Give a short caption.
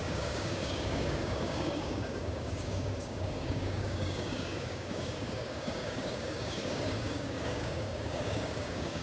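Double-stack intermodal container cars of a freight train rolling steadily past: a continuous rumble of steel wheels on rail with the clickety-clack of wheels crossing rail joints.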